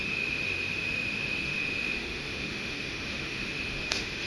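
Steady rush of water from a small river outlet near a dam, with a continuous high-pitched whine over it and a faint click about four seconds in.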